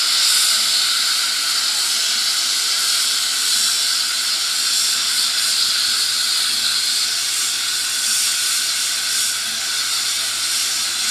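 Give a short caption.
Steam locomotive venting steam.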